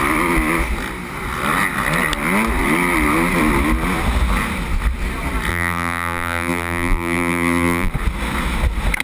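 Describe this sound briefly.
Motocross bike engine heard from a helmet-mounted camera, its pitch rising and falling again and again as the rider opens and shuts the throttle round the track.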